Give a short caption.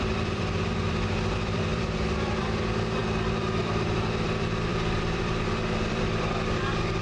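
Heavy diesel road-construction machinery running steadily: a loud, constant engine drone that holds one speed with no revving or pauses.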